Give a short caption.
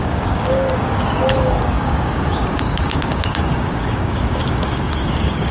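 Eastern gray squirrel gnawing dried corn kernels: sharp crunching clicks, scattered and now and then in quick clusters. Birds chirp softly in the background, with short high chirps and a repeated lower note.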